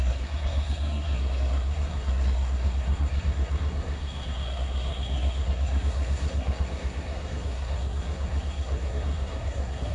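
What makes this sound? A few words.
freight train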